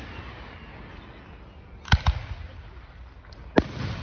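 Aerial fireworks shells bursting with sharp bangs: a quick pair about two seconds in, then two more near the end, with an echoing low rumble between them.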